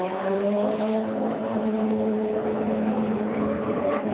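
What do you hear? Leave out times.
Honda V8 IndyCar engines at high revs as the cars run past on track.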